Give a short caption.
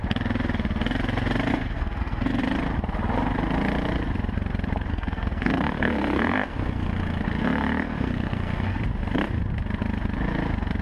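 Dirt bike engine running on the trail, its pitch rising and falling as the throttle opens and closes, with short clattering knocks over the bumps. Heard from the rider's helmet.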